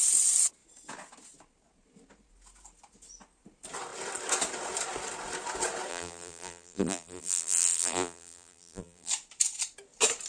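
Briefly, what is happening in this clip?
Kitchen tap running into a sink and into an aluminium pressure cooker.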